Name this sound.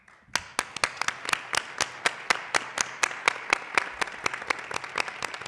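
applause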